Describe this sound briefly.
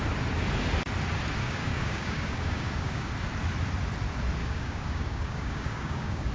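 Steady wind rumbling and buffeting on the microphone during a snowstorm.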